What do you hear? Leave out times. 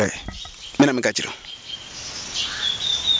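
Insects in surrounding vegetation trilling steadily at one high pitch, with faint chirps above it.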